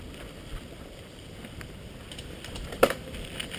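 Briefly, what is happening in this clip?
Mountain bike tyres rumbling over a rough dirt and gravel trail at speed, with the bike rattling over the bumps.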